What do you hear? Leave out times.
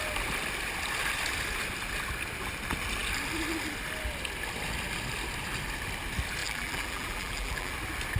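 River water rushing and splashing around a paddled kayak running through shallow rapids.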